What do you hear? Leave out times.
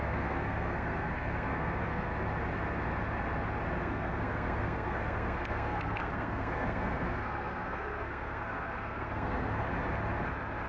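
City bus engines running steadily as a bus pulls through the terminal, a constant low drone with a faint steady whine over it. Tyre and traffic noise from the wet road mixes in.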